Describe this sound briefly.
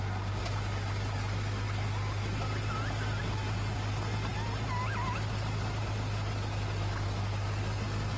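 Engine of a Polaris Ranger side-by-side utility vehicle running steadily while it is driven along a woods trail. A loud low drone carries a rough rumble of wind and terrain noise.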